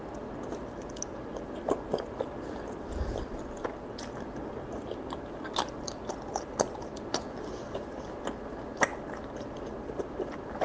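Close-up mouth sounds of a person chewing a bite of sauce-glazed charcoal-grilled chicken and rice cake pulled off a skewer: irregular soft wet clicks and smacks, the sharpest about eight and a half seconds in.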